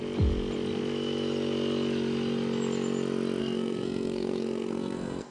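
49cc moped engine running at a steady pitch while riding along, then cutting off abruptly about five seconds in to a much quieter background.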